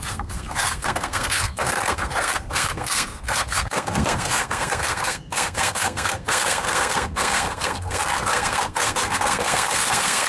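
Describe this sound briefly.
A stiff paintbrush scrubbing a rusty chainsaw bar and chain in a shallow steel tray of liquid, in irregular strokes with splashing and the chain's links clinking.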